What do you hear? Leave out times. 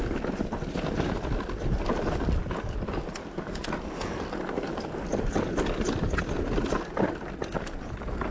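Mountain bike rolling down a rocky trail: tyres on loose stones and the bike rattling over bumps, a steady rumble dotted with many sharp clicks and knocks.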